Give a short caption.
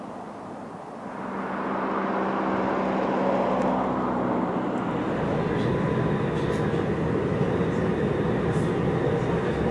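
Train running, heard from inside the carriage.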